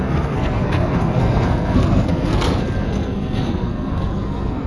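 Box truck driving past on a tarmac road, engine and tyre noise. It swells to its loudest about two and a half seconds in as it goes by, then eases off.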